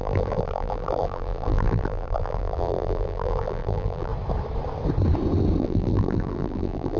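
Muffled water sound heard through a submerged action camera: low gurgling with the highs cut off, and a few dull knocks.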